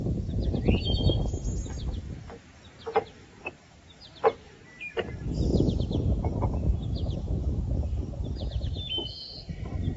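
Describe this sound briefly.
Small birds chirping repeatedly over a low outdoor rumble.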